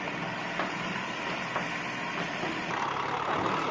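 Forestry tractor's diesel engine running steadily. About three seconds in, the sound cuts to a different, slightly louder engine sound.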